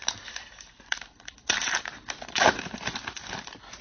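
A plastic baseball card pack wrapper crinkling as it is torn open by hand, loudest a little under one and a half seconds in and fading near the end.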